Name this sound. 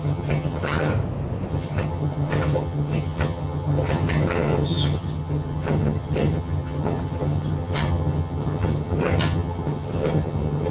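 hand tapping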